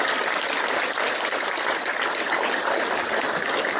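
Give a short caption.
Audience applauding.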